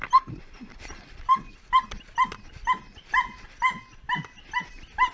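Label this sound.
dog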